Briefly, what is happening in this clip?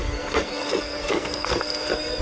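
Four-legged walking robot running with a steady mechanical whine, overlaid by a rapid, irregular clatter of clicks as it walks.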